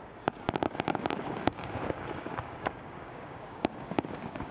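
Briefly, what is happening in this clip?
Fireworks display: aerial shells bursting as a series of sharp bangs.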